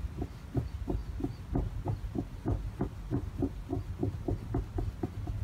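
Month-old Norwegian Forest Cat kitten giving quick, short, faint mews, about three or four a second, as it is rubbed dry in a towel.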